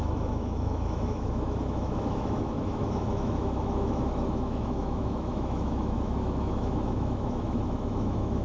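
Cessna 172S's four-cylinder Lycoming engine and propeller running steadily, heard inside the cabin as the plane rolls along the runway.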